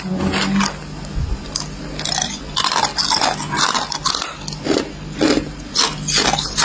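Thin shards of hard, clear ice being bitten and chewed close to the microphone: a run of sharp crunches, about two a second from about two and a half seconds in, over a low steady hum.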